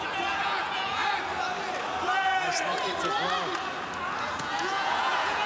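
Voices shouting and chattering in an arena crowd during a Muay Thai fight.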